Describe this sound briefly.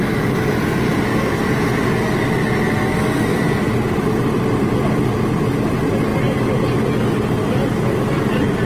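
Fire engine's diesel engine running steady and loud while pumping to hose lines.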